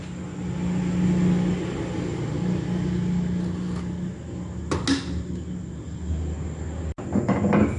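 A steady low hum, with one sharp click about four and a half seconds in and a brief clatter near the end as a non-stick frying pan is moved onto a gas stove.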